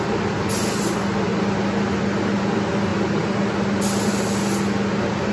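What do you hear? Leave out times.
Paint spray booth's ventilation running: a steady rush of air with a low hum. Four short, high hisses come over it.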